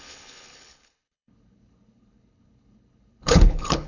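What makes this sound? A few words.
shower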